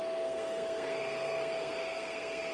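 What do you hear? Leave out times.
A Vax upright vacuum cleaner runs with a steady motor whine.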